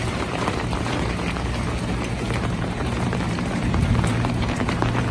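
Steady light rain falling on wet pavement, with scattered drop ticks and a low steady hum beneath.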